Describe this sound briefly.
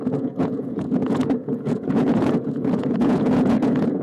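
Steady loud rumble and wind buffeting on the microphone of a camera carried on a bicycle riding a dirt trail, with rattles and jolts from the rough ground.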